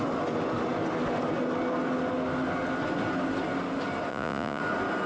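Hakone Tozan Railway electric train cars running past at a level crossing: a steady rumble of wheels on rail, with steady whining tones over it.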